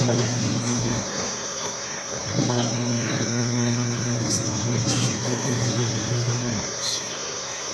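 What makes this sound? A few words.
crickets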